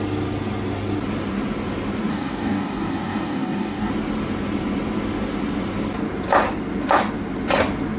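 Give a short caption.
Kitchen knife slicing sausages on a wooden cutting board.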